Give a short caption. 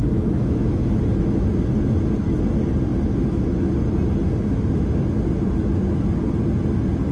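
Cabin noise of a Boeing 737 rolling out on the runway after touchdown: a loud, steady, deep rumble from the engines and the jet running along the runway, easing off slightly as it slows.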